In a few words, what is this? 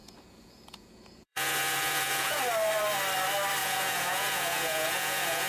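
orbital sander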